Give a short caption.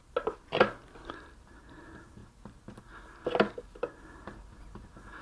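Scattered light clicks and taps with soft sticky scraping: a wooden stick dabbing oil into a slab of old window glazing putty, and a plastic oil bottle handled. The oil is being added to loosen putty that is still too short.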